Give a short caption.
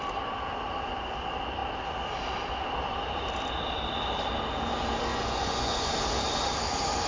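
Double-stack container train rolling across a steel girder bridge, a loud, steady rumble and clatter of the wagons.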